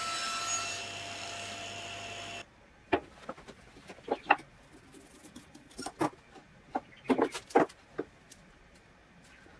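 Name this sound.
wood handling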